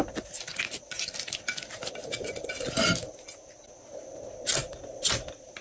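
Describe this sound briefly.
Glossy slime being stretched, pulled and kneaded by hand, with sticky pops and crackles that come in clusters of sharp clicks.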